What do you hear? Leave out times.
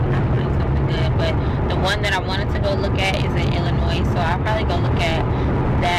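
Steady low rumble of a moving car, heard from inside the cabin, under a woman talking.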